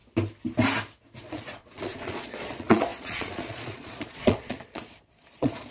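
Close handling noise: a cardboard case of snack bags is picked up and moved around right next to the microphone. It gives a string of sharp knocks with rustling in between.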